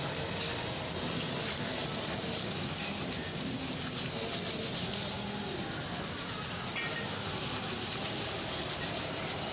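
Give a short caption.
Hands scrubbing a foaming lather of herbal bath powder into wet hair: steady wet rubbing with a few small clicks.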